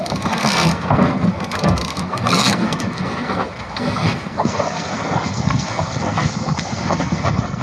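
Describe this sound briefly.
Water rushing and slapping irregularly against the plywood hull of a Goat Island skiff under sail, with wind on the microphone.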